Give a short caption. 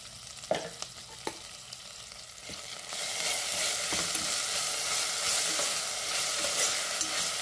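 Onions, green chillies and whole spices frying in oil in a pan, sizzling steadily while a spoon stirs and scrapes.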